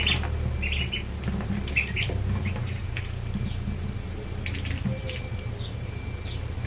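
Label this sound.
duckling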